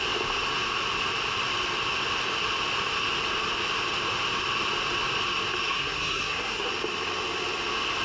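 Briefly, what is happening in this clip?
Ducati Hyperstrada motorcycle cruising steadily: its L-twin engine running under a continuous rush of wind over the microphone and road noise.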